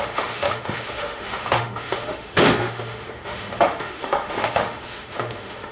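Chapati dough kneaded by hand in a plastic basin: soft, irregular thuds and knocks, with one sharper knock about two and a half seconds in, over a low steady hum.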